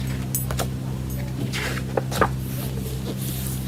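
Hardcover picture book being opened and its pages turned by hand: a few soft paper rustles and light taps over a faint steady low hum.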